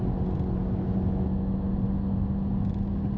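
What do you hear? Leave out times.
A hot hatchback's turbocharged four-cylinder engine accelerating at full throttle through the gears.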